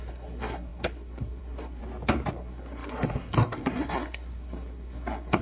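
Hands and 1/4-inch plastic tubing knocking, clicking and rubbing against the fittings and cabinet as the tube is pushed blind into a push-fit inlet on a reverse osmosis filter manifold; irregular small knocks, thickest in the middle, over a steady low hum.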